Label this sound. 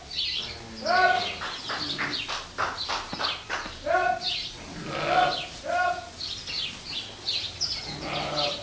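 sheep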